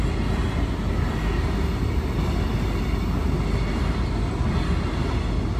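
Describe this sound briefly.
Muffled rumble of a freight train, hauled by an EF510-500 electric locomotive, passing a level crossing, heard from inside a car's cabin.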